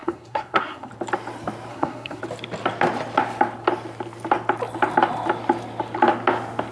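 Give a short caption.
Wooden paddle sticks knocking and scraping against the walls and bottoms of plastic five-gallon pails as epoxy resin and hardener are stirred by hand.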